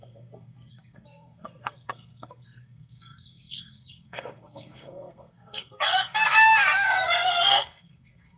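A rooster crows once, loudly, for about two seconds near the end, after a few soft clucks and faint ticks from the chickens in the yard.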